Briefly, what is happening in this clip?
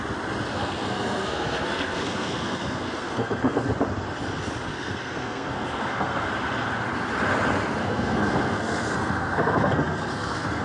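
Street traffic passing with wind on the microphone, cars swelling past now and then.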